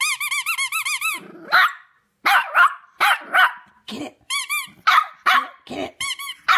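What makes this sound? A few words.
dog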